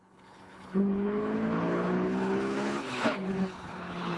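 Car engine revving hard: it swells in, then pulls at a slowly climbing pitch from about a second in. About three seconds in there is a brief sharp snap, after which it carries on at a lower pitch.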